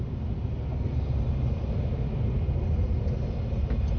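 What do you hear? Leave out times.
Lorry's diesel engine heard from inside the cab as the truck crawls in stop-go motorway traffic: a steady low rumble with road noise, and a few faint ticks.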